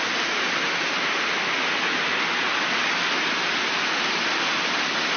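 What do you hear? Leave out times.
Creek water rushing steadily down a broad, smooth sloping rock face in a white-water cascade: a natural rock waterslide.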